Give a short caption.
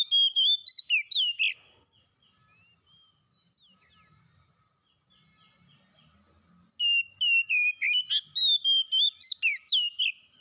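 Male Oriental magpie-robin singing in full voice.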